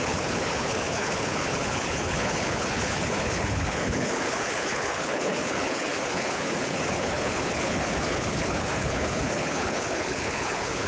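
Glacial meltwater river rushing over boulders: a steady roar of water, with wind rumbling on the microphone that drops away for a few seconds about four seconds in.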